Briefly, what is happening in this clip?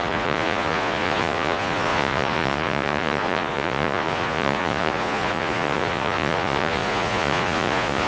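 DJI Phantom 4 quadcopter's motors and propellers running steadily in flight, heard from a camera mounted on the drone itself: an even, unbroken rushing noise with no change in level.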